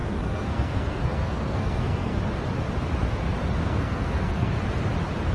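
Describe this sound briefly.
Floodwater rushing in a torrent: a loud, steady roar with a deep rumble.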